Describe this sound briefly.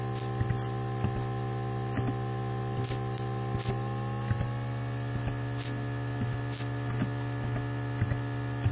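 Steady electrical hum, with runs of computer keyboard keys clicking as text is typed and the odd mouse click.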